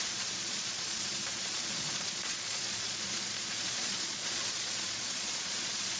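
Smashed beef burger patties sizzling on a hot flat-top griddle: a steady frying hiss with an occasional crackle.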